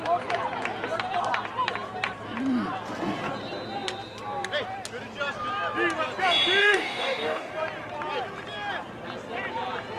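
Many overlapping voices of players, coaches and spectators talking and calling out along a football sideline, with a louder shout about six and a half seconds in and scattered sharp clicks.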